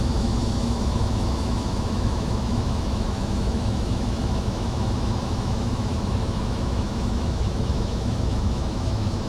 Ln., Sec., Xinguang Rd., Pingzhen Dist. - The train runs through
Next to the railroad tracks, The train runs through
Zoom H2n MS+ XY